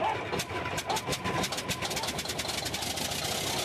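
Caterpillar D7 bulldozer's diesel engine running just after a cold start following five years of sitting. It fires unevenly at first, then settles into a steadier idle about three seconds in.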